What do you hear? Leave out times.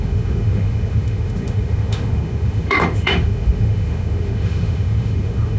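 A hand spice grinder twisted over a bowl of chopped vegetables, giving a run of sharp crunching clicks.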